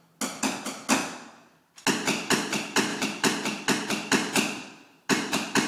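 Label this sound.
drumsticks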